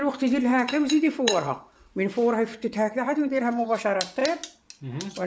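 A metal spoon scraping and clinking against a ceramic plate as small dry pasta is stirred with oil, with a person talking loudly over it for most of the time.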